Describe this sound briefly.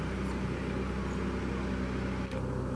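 John Deere utility tractor's diesel engine running steadily at low speed while the tractor moves slowly, towing a small utility trailer.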